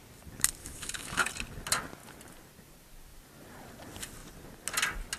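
Pieces of mesquite lump charcoal clinking and rattling against each other and the aluminium foil pan as they are picked through by hand: about five short, separate clatters.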